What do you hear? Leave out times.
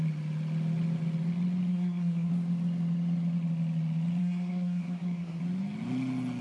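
Lamborghini Aventador's V12 engine idling steadily.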